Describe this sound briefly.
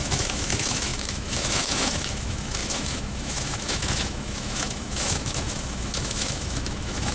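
Metallic deco mesh crinkling and rustling as hands scrunch and fluff it on a wreath frame: a soft, continuous run of small crackles.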